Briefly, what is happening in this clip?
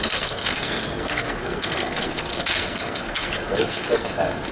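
Poker chips clicking and clacking against each other in short, scattered clicks as players handle their stacks and a raise is pushed into the pot.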